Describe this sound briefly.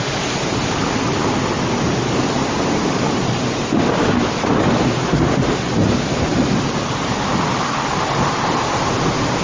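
Steady rain falling in a thunderstorm.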